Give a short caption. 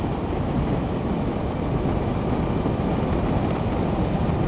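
Wind rushing over the microphone of a bike-mounted action camera, mixed with the steady running of a Honda CB500X's parallel-twin engine cruising along at constant speed.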